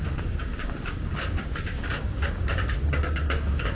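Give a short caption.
Footsteps on paving stones.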